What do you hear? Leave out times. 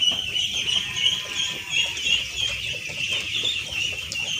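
A large flock of two-week-old ducklings peeping continuously, a dense chorus of many overlapping high-pitched peeps.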